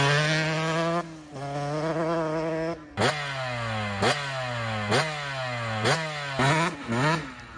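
KTM EXC 300 TPI two-stroke engine being revved. It holds a steady high pitch for about a second, then gives a series of quick throttle blips about once a second, each rev shooting up and sliding slowly back down, with shorter blips near the end.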